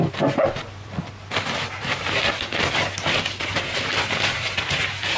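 Fabric stuff sack rustling and crinkling with many small irregular clicks as its drawstring is loosened and the rolled camping mat is worked out of it, starting about one and a half seconds in.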